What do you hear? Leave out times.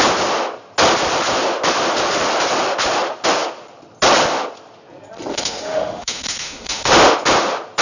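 9 mm pistols fired rapidly by several shooters at once.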